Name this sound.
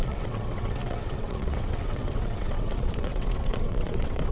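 aircraft engine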